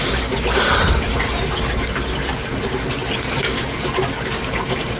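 Koi pond water running and trickling, a steady watery hiss with small drips and a brief louder gush about a second in, over a faint steady hum.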